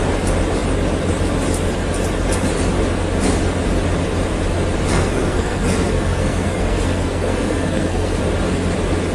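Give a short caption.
Cable-making machinery running steadily: a constant drone with a low hum under it and occasional light clicks.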